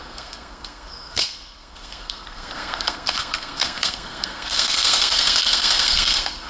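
Airsoft gunfire: one loud sharp shot about a second in, a few single snapping shots a couple of seconds later, then a rapid burst of automatic airsoft fire lasting about two seconds.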